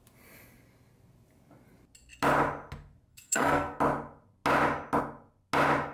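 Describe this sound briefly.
A steel adjustable wrench is struck repeatedly onto the Gorilla Glass Victus+ back of a Galaxy S22 Ultra.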